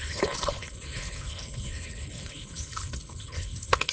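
Wet mud squelching and sloshing as hands dig into soft mangrove mud, with sharp squelches about half a second in and again near the end.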